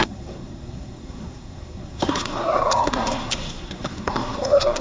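Tennis rally: racket strikes and ball bounces as sharp knocks, starting about two seconds in after a hushed stretch, with a player's drawn-out shriek on several of the strokes.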